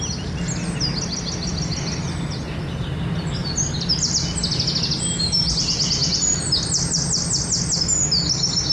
Birds heard include wren (loudest) chiffchaff and chaffinch.